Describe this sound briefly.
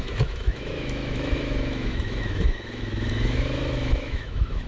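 Honda Africa Twin's twin-cylinder engine revving up and down under load as it climbs a steep dirt hill.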